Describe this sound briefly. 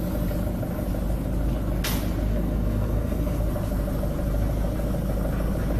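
Bag packing machine and its belt conveyor running with a steady mechanical hum and low rumble.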